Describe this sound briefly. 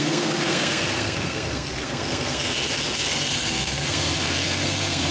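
Ford Maverick's 5.0 (302) V8 running on a chassis dyno during a dyno run.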